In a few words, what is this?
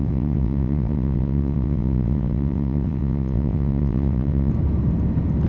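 bus engine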